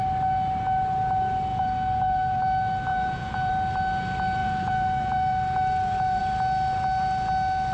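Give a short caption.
Railway level-crossing warning alarm sounding one steady, unbroken high tone while the barrier is down.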